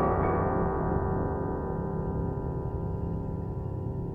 Soundscapes > Other
Text-AeoBert-Pad-07
strings, dischordant, swells, wind